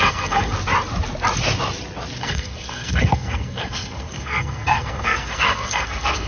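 Labrador dogs panting and whimpering close by, in short, uneven bursts.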